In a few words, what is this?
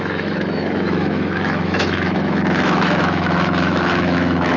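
aircraft engine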